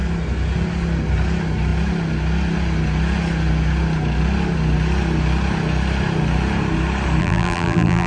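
Loaded multi-axle heavy-haul trailer and its rear steering dolly rolling slowly past close by, with a steady low engine drone over the rumble of the tyres.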